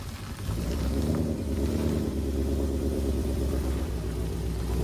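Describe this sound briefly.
A 2018 Ford Mustang GT's 5.0-litre V8, fitted with catted headers, running at a steady idle with a deep exhaust note.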